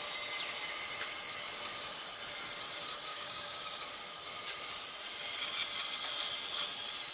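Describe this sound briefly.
Bandsaw running and cutting a curve through a thick wooden board.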